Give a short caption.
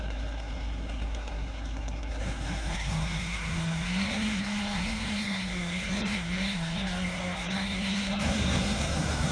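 Gas chainsaw cutting fir wood, running at high revs in two long stretches, its pitch sagging and recovering as the chain bites, over a steady low engine hum.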